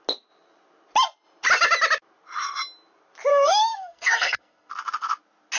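A man's voice making a string of short comic noises and squeals, one swooping up and back down in pitch about three and a half seconds in.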